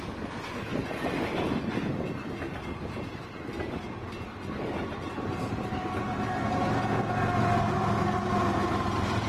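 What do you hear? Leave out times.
Double-stack container well cars of a freight train rolling past close by: steady rumble of steel wheels on rail with clickety-clack over the rail joints.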